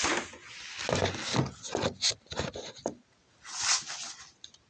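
Handling noise as a handheld camera is moved and set down: rustling with a few sharp clicks and taps over the first three seconds, then a short hiss about four seconds in.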